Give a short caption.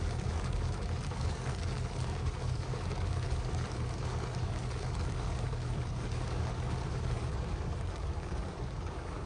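Cabin noise of a moving car in heavy rain: a steady engine and road hum, with rain hitting the windshield and roof.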